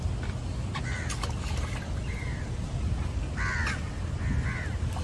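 Crows cawing: four short, harsh caws about a second apart, over a steady low rumble.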